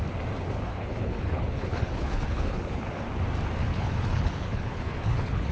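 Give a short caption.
Wind buffeting the microphone of a camera riding on a mountain bike descending a dirt trail, mixed with the tyres rolling over dirt and a few knocks from the bike.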